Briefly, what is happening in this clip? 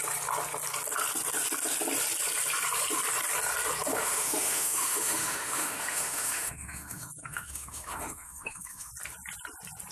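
Raw mutton pieces sizzling hard in hot oil with fried onions as they start to brown, stirred with a wooden spoon.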